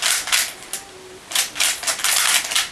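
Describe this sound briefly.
A 3x3 speedcube being turned at speed.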